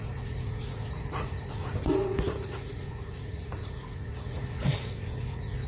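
A single sharp click with a brief ring about two seconds in, a fainter tick near the end, over a steady low hum.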